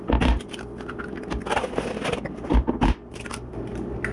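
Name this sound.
kitchen handling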